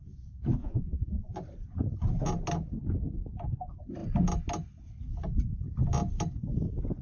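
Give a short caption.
Knocking and rumbling on a small fishing boat drifting with its outboard not running: an uneven low rumble with scattered sharp knocks and clicks of gear and hull.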